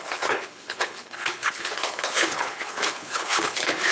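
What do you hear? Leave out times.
A cardboard box being torn open by hand, with dense crackling and tearing of the cardboard and crinkling of the plastic packaging inside.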